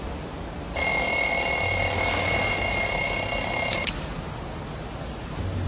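An alarm clock ringing: a loud, steady, high-pitched ring starts about a second in, lasts about three seconds and cuts off suddenly.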